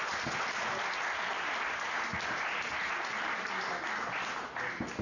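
Audience applauding: many people clapping at once in a dense, even patter that thins out and fades near the end.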